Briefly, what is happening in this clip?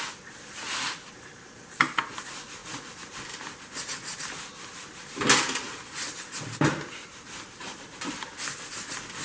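Pizza dough being rolled out with a rolling pin on a round wooden board: rubbing strokes broken by scattered sharp knocks of wood.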